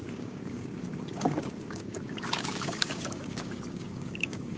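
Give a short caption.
Steady low hum of a small boat's motor on the river.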